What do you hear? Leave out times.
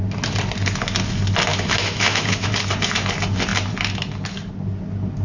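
Repeated bursts of dry rustling and light scraping as ground spices are spooned out of glass jars and sprinkled, over a faint steady low hum.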